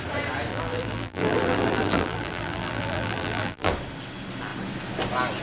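A motor vehicle's engine idling with a steady low hum, with people talking over it. The sound cuts out abruptly twice, about a second in and again about three and a half seconds in.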